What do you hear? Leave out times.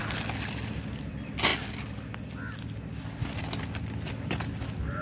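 Okra leaves rustling and footsteps in the grass as someone pushes through an okra patch, with a steady low hum underneath.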